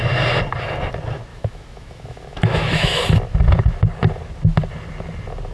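Scattered sharp knocks and bursts of rustling noise, like footfalls and handling noise from someone shifting about on a wooden boardwalk.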